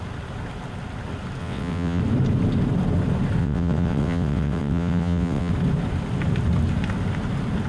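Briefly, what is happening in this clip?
Rain falling.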